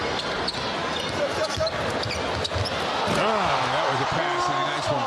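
Basketball game sound: a ball bouncing on the court with short sharp strikes, over a steady arena crowd noise. A voice comes in about three and a half seconds in.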